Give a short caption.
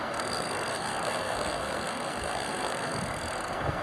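Steady rush of river water.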